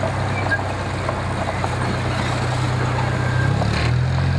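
The engine of a miniature zoo-railroad locomotive running as the train rolls along, a steady low drone whose pitch steps up a little near the end.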